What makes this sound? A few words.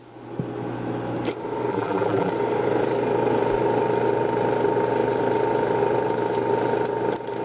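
film projector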